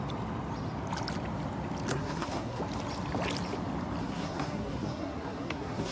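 A hooked catfish thrashing and splashing at the water's surface beside a small boat, heard as scattered short splashes and knocks. A steady low mechanical drone runs underneath.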